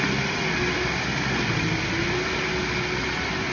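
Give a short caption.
Kubota M6040SU tractor's diesel engine running steadily under load as it pulls a rotary tiller through flooded paddy mud.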